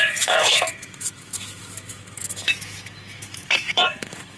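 Metal hand trowel scraping and clinking against a metal basin while scooping rice-husk potting mix, then a few sharp metallic clinks near the end.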